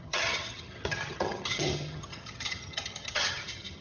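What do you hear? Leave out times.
Hard plastic covers being pulled off Thule roof-rack foot units and the parts set down on a wooden workbench: a string of sharp clicks and knocks.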